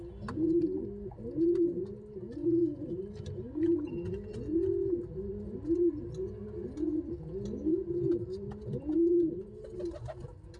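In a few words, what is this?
pigeon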